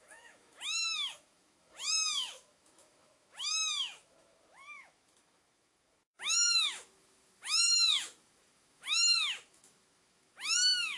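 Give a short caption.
Twelve-day-old British Shorthair kittens meowing.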